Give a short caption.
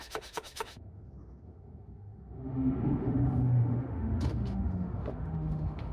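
Damp silicon carbide grit being spooned into a crucible mould and pressed down.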